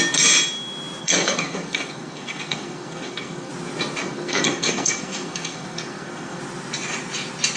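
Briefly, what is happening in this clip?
Pieces of square aluminum tubing clinking and clanking as they are handled and fitted together.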